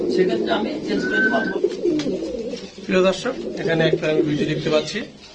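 Several domestic fancy pigeons cooing together in a small room full of cages.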